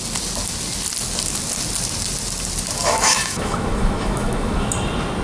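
Scrambled egg sizzling in a non-stick frying pan while a spatula stirs and scrapes it, with many small clicks. A louder scrape comes about two and a half seconds in, then the sizzling stops, leaving a low steady hum.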